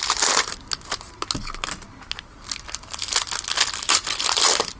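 Cellophane wrapper of a basketball card cello pack being torn open and crinkled by hand, with louder rips about half a second in and near the end and a sharp snap just before the last one.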